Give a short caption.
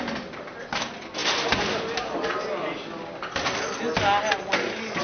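Basketballs knocking against the backboard, rim and cage of an arcade basketball shooting machine, several separate knocks, over voices chattering in the room.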